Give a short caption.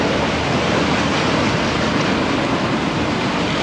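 Steady rushing noise of a vehicle in motion, heard from on board, with wind on the microphone.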